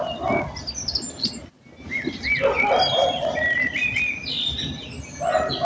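Wild birds singing and chirping, many short high notes and quick glides overlapping, with a brief drop-out about one and a half seconds in.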